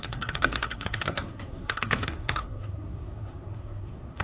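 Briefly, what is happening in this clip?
Typing on a computer keyboard.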